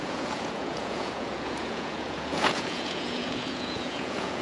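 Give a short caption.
River running high after a big rise, giving a steady, even rush of water.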